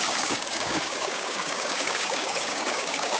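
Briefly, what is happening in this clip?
Small mountain creek running over rocks under snow-covered logs: a steady rush of water.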